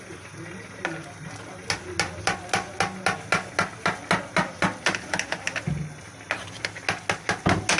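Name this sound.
knife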